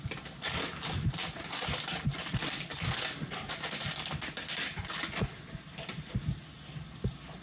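A plastic sachet crinkling as it is handled and opened, giving dense irregular crackling clicks that thin out after about five seconds, over stir-fry sizzling in a cast iron wok.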